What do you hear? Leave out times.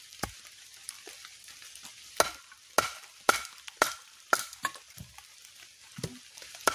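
A blade chopping into a wooden stick to sharpen it into a stake point.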